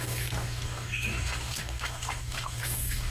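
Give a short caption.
Light water splashing and trickling as a fishing lure is pulled across the surface of still river water on a long bamboo pole, with many small scattered clicks. A steady low hum runs underneath.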